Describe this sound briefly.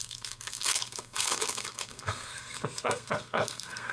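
Foil wrapper of a Panini Illusions football card pack being torn open and crinkled by hand.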